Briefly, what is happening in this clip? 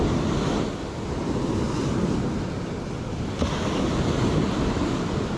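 Ocean surf washing and breaking on a sandy beach, with wind buffeting the microphone, rising and falling in slow swells.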